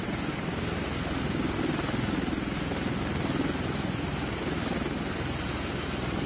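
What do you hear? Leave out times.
V-22 Osprey tiltrotor hovering low with its proprotors turned up in helicopter mode, a loud, steady rotor and engine noise.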